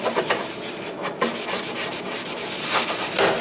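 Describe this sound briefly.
Paper towel rubbing over the metal back wall and convection fan cover inside a countertop air fry oven, in a run of short wiping strokes.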